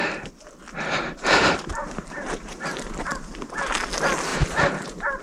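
Russian hound giving voice faintly in the distance: a run of short, high yelps, about two or three a second, starting around the middle. This is the baying of a hound in full chase on a hare's trail. Soft rustling comes in the first two seconds.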